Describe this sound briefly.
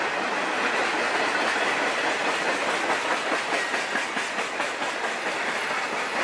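Conrail freight train of open-top hopper cars rolling past.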